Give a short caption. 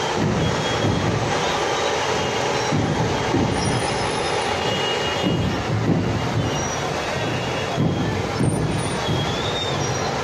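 Loud, dense din of a street procession: a packed crowd, with drum beats thudding irregularly under a steady roar.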